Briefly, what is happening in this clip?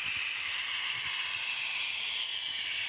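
HO-scale model train running on its track: a steady rolling hiss and rattle of small metal wheels on the rails.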